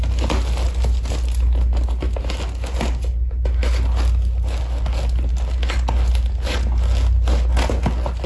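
Bubble wrap and foam packing wrap crinkling and tearing as it is pulled and cut off a wrapped crystal, with many irregular sharp crackles.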